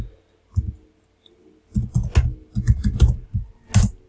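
Typing on a computer keyboard: a couple of keystrokes, a pause of about a second, then a quick run of about ten keystrokes, ending with one sharper click.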